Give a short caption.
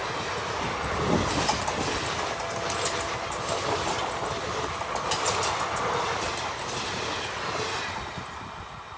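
Passenger express hauled by a WAP-4 electric locomotive passing at speed.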